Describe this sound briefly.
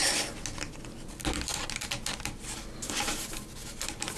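LEGO plastic plates being handled and fitted together.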